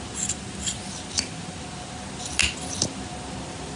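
Lip gloss cap twisted off and the wand pulled out of its tube, giving only a few faint clicks, the loudest about two and a half seconds in, and hardly any pull sound: basically can't even hear it.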